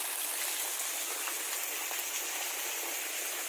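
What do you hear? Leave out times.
Heavy storm rain pouring down steadily, with a stream of runoff falling from above and splashing onto the muddy ground.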